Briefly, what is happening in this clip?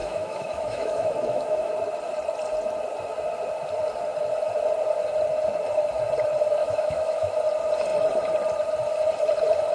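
Swimmers splashing through the water of a pool, over a steady machine hum.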